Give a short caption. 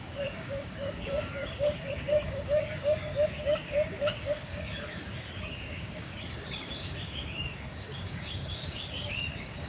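Birds calling.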